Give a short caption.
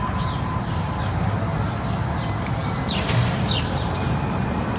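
Birds chirping outdoors.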